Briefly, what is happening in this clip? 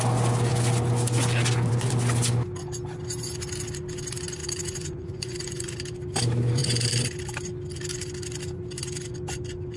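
Scattered small clicks, taps and scrapes of kitchen handling over a steady hum, which changes abruptly between a louder, hissier hum and a quieter single-tone hum several times.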